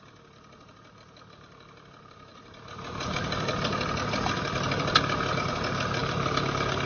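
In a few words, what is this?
boat engine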